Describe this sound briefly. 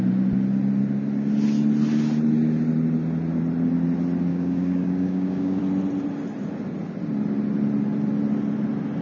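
Diesel engine of a TEM-TMH shunting locomotive running.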